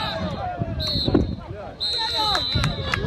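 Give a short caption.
Players shouting across an outdoor football pitch.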